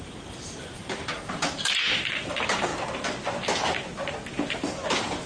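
Pool balls knocking and clicking together as they are gathered from the table's pockets and ball return and racked after a frame. An irregular run of sharp clacks starts about one and a half seconds in, the first one the loudest.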